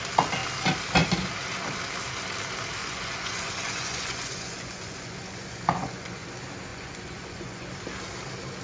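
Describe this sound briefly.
Spiced jackfruit seeds and small fish sizzling in a pan as they are stirred with a spatula.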